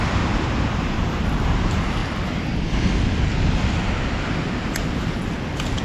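Wind buffeting the microphone over a steady wash of ocean surf on a sandy beach, with one sharp click about four and a half seconds in.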